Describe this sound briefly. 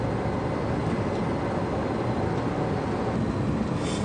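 Steady low road and engine noise heard inside the cab of a moving truck-based camper van.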